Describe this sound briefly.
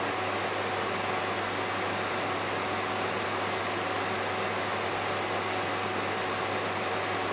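Vacuum cleaner motor running with a steady rushing noise and a low hum.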